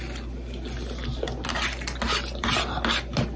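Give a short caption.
Eating sounds at a table: chewing along with irregular light clicks and taps of forks against plates, over a low steady hum.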